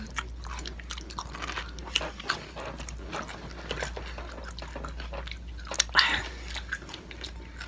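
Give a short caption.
A person biting and chewing pickles, with crunching and wet mouth noises coming in irregular clusters.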